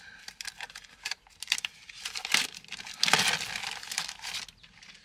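Plastic packaging crinkling and tearing in short bursts as a spool of bungee cord is unwrapped by hand, loudest a little past halfway.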